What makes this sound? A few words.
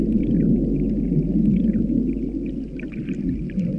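ocean surf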